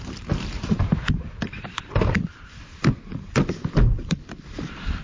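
A black hard plastic gun case being shut and handled: a series of about six sharp plastic clicks and knocks, typical of its latches snapping closed and the shell knocking. Dry grass rustles faintly underneath.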